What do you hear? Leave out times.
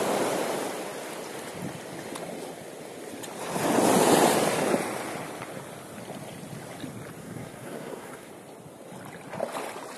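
Sea waves washing, with wind on the microphone.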